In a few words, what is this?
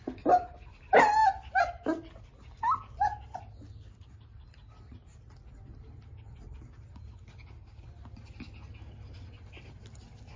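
puppy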